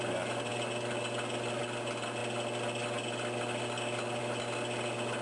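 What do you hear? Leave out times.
Logan 922 metal lathe running under power through a single-point thread-cutting pass, a steady even machine hum, with something rattling on its cover.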